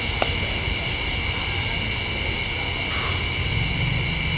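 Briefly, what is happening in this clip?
Crickets chirring steadily, several high unbroken tones layered together.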